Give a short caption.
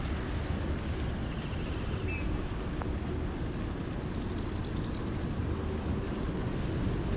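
Steady rain-soaked street ambience.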